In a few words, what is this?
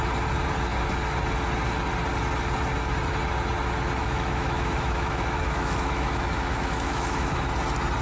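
diesel engine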